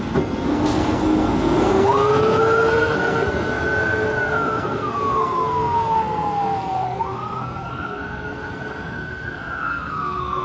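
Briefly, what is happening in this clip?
Fire ladder truck's sirens as it pulls out on a call.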